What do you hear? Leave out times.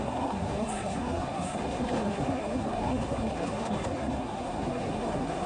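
Tourist train carriages running along the track: a steady, loud rumble of wheels on rails with a light clatter.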